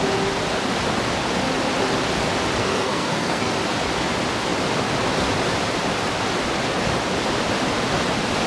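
Outflow of a large karst spring rushing in whitewater rapids over rocks: a steady, even rush of water.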